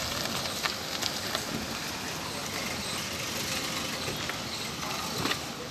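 A small Hyundai hatchback driving slowly past on a rough gravel road, its tyres and engine heard over outdoor background noise, with scattered footstep clicks and faint voices.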